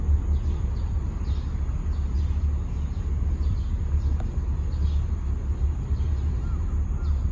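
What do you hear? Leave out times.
Birds calling outdoors.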